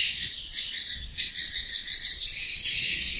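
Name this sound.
swiftlet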